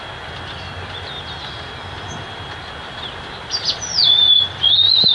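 A small songbird calls twice over a steady background hiss, starting about three and a half seconds in. First comes a high whistled note that slides down and holds, then a short warbled phrase.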